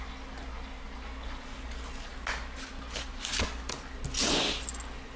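A deck of gypsy fortune-telling cards being handled: a few sharp clicks and taps around the middle, then a short soft swish as a card is drawn and laid down on the table.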